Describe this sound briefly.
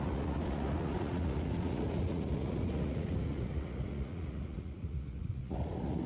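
Heavy surf from a hurricane swell breaking and washing up the beach: a dense, steady rush of water noise.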